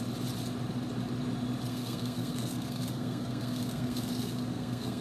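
A spoon stirring and scraping a thick fruit mixture of chopped apple and apricot preserves in a small saucepan, a few soft wet strokes, over a steady low hum.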